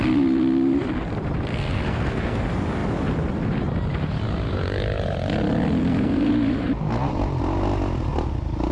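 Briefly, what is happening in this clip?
Motocross bike engines revving hard and falling off again and again as the bikes accelerate around a dirt track, over a continuous low rumble.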